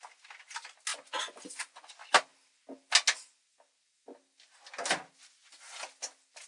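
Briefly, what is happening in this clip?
Irregular clicks, knocks and clatter of objects being handled, as in rummaging for a cable.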